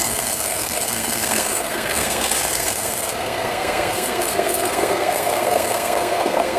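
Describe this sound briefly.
Wood lathe running steadily while a hand-held turning chisel scrapes and cuts a spinning wooden spindle. The rasping of the tool on the wood swells and fades as the cut is pressed in and eased off.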